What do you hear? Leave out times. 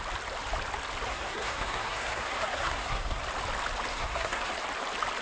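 Shallow moorland river water rushing and splashing over rocks and around a granite boulder, a steady, even rush.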